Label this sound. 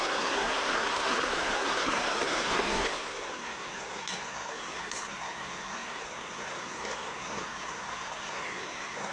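stream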